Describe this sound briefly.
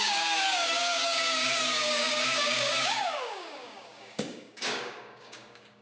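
Handheld electric grinder grinding the sheet-steel grille of a Farmall M, its whine sagging and recovering as it bites into the metal.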